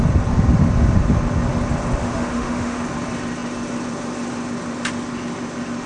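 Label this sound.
nail gun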